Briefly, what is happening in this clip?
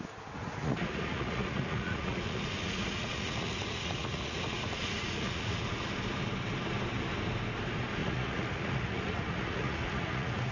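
Steady road noise and engine hum of a car driving, heard from inside the cabin.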